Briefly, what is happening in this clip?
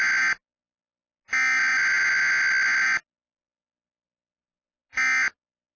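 Emergency Alert System Required Weekly Test sending its SAME data tones.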